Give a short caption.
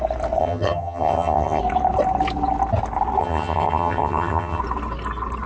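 Freshly brewed coffee running from a cloth coffee filter into a thermal carafe.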